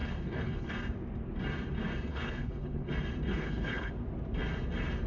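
Steady low rumble of a moving vehicle, with short bursts of higher noise coming and going every half second or so.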